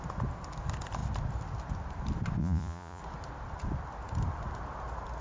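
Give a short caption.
Wind buffeting the microphone in irregular low gusts and thumps, over a faint steady background rumble.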